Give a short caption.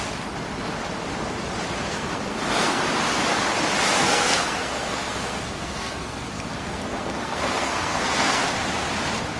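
Sea water washing and rushing, with wind on the microphone.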